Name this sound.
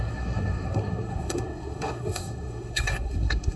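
wrench and pipe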